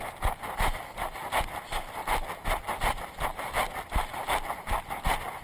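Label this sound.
footsteps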